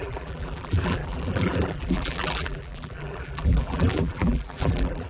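Footsteps through shallow marsh mud and dry marsh grass, the stems rustling and swishing against the person pushing through them, with irregular dull thuds.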